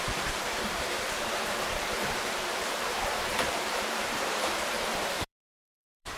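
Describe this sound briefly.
Steady rushing of water from a cave stream.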